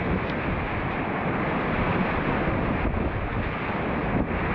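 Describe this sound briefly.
Whitewater rapids of the Little White Salmon River rushing and splashing around a kayak, heard close up through an action camera: a loud, steady rush of water.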